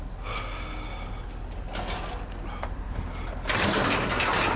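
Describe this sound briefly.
Scrap being unloaded by hand from a truck: a string of irregular clanks, bangs and scrapes.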